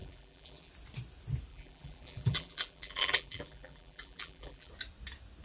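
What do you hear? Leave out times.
Irregular sharp metallic clicks and clinks of screws, a screwdriver and small steel fittings handled against the cast-iron body of a fruit juicer as it is reassembled.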